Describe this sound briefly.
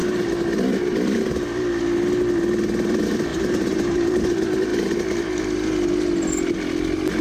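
Dirt bike engine running while riding along a trail, its pitch wavering up and down with the throttle.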